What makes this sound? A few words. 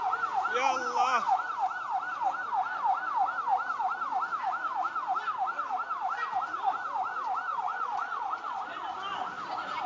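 siren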